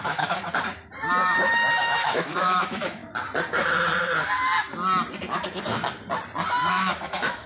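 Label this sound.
goose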